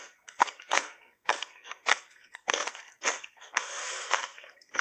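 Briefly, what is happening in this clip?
Hard ice chips coated in matcha powder being chewed close up.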